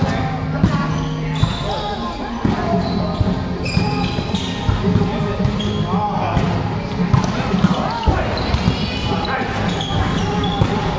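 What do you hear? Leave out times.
Indoor volleyball rally: the ball is struck again and again with sharp slaps, players call out to each other, and shoes give brief high squeaks on the hardwood court floor.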